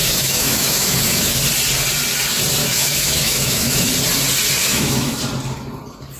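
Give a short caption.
Kitchen faucet running into a stainless steel sink as something is rinsed under the stream.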